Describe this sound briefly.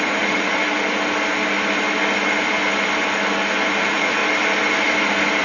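Metal lathe running steadily, a hum with several steady whining tones over it, while a high-speed-steel boring tool takes a finishing cut in the part's ER32 collet bore.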